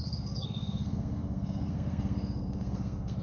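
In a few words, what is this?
bird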